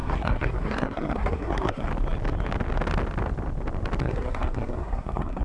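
Strong wind buffeting the microphone over the rush and splash of water along the hull of a sailing yacht under sail.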